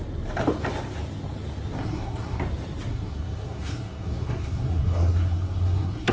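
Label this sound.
crackers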